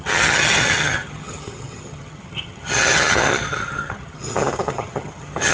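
A woman's deep, controlled breaths, in and out through the nose and mouth, as paced breathing during a workout: three audible breaths, each about a second long.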